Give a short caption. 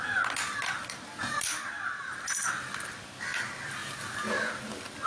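Screwdriver prying apart the plastic case of a Mi 10400 mAh power bank.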